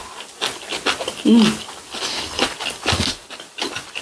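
Close-miked eating sounds: wet chewing of soft braised cutlassfish and radish, with scattered small clicks of chopsticks and mouth noises. A brief hummed 'mm' about one and a half seconds in and a soft knock about three seconds in.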